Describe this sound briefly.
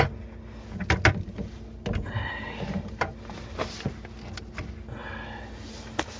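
Metal clinking and knocking as braided stainless-steel faucet supply lines and their fittings are handled and knocked against the pipes: a string of irregular sharp clicks.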